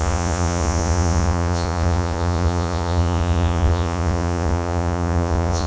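Small songbirds singing: a rapid high trill, then a short sharp note just under two seconds in and a slower, lower trill, with another sharp note near the end, over a steady faint hiss.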